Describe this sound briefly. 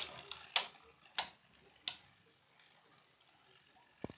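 Two spinning Beyblade tops, one an Archer Hercules with its metal fusion wheel, clashing in a plastic Beystadium.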